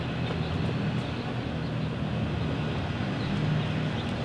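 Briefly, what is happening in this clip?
A steady low motor drone under a continuous outdoor noise, with a few faint high chirps.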